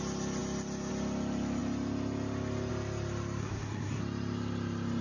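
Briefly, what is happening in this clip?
Ford AU Falcon XR8's V8 engine held at high revs in a burnout, the rear tyres spinning on concrete.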